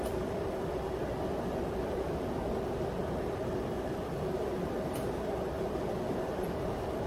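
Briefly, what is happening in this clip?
Steady machinery drone of a ship's engine room.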